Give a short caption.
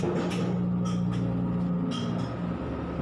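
Scattered sharp metallic clinks of a hammer striking steel, about eight in all, spread irregularly over a steady low machine hum.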